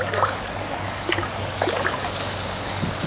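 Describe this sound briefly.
Steady rush of water running over a shallow, rocky river riffle.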